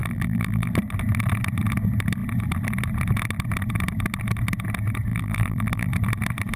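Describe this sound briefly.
Mountain bike rolling over a muddy dirt trail, heard through a handlebar-mounted action camera: a loud, steady low rumble of tyre, frame vibration and wind, with a constant fine rattle.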